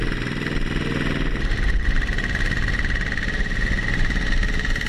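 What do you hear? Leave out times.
Single-cylinder diesel engines of two-wheel walking tractors running steadily while pulling trailers loaded with rice sacks through a soft field.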